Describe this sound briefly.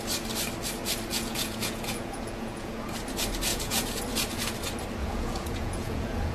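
A vegetable being grated by hand on a grater: runs of quick scraping strokes in several bursts.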